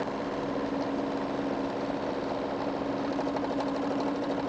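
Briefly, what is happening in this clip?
Pfaff Ambition 630 sewing machine running steadily at speed in free-motion embroidery, with the feed dogs down and the needle stitching rapidly as the hooped fabric is moved by hand.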